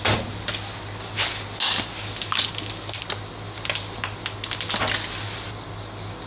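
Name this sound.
plastic wrap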